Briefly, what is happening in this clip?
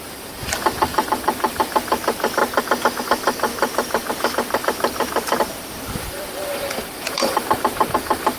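BMW E36 air-conditioning compressor clutch being switched by diagnostic software.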